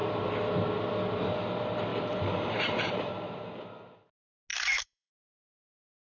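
Steady room hum with a few faint clicks, fading out about four seconds in to dead silence. Near the five-second mark the silence is broken by a short, loud double click.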